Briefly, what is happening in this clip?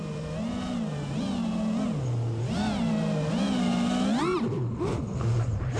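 FPV racing quadcopter's motors and propellers whining, the pitch rising and falling again and again as the throttle is punched and eased, getting louder as it goes.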